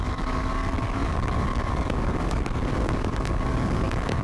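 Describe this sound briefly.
Motorcycles at riding speed, with heavy wind rush on the microphone for most of the time.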